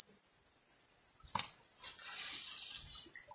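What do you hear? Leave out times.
Dense insect chorus: a loud, unbroken high-pitched drone.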